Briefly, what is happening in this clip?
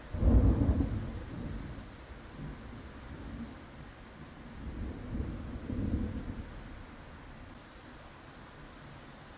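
Heavy thunderstorm: steady hiss of pouring rain, with several rolls of thunder.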